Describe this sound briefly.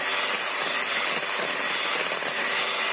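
Electric hand mixer running steadily, its beaters whisking eggs and fruit juice into a froth in a bowl: a constant motor hum and whine.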